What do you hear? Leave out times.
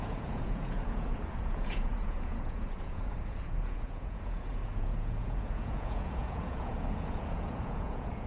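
Road traffic passing close by on a town street.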